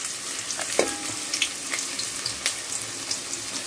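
Sliced onions frying in hot oil in an aluminium pot: a steady sizzle with scattered sharp clicks, and a single knock about a second in.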